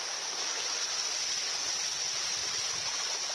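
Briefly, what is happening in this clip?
Steady rush of wind and choppy sea water along a sailing catamaran's hull.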